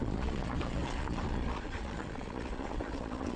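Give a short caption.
Wind buffeting the microphone and the clatter of a mountain bike riding a rough trail, with many small knocks and rattles.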